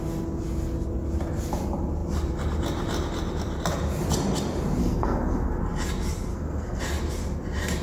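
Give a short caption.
Hand chisel paring end grain and edges of a wooden board, a series of short, irregular scraping and shaving strokes.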